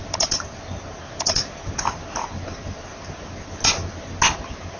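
Computer mouse clicking: two quick double clicks in the first second and a half, two faint clicks, then two single sharp clicks about four seconds in.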